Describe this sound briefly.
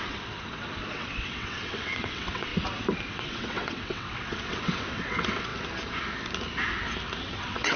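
Chopped coconut frying in ghee in a kadai, a steady sizzle.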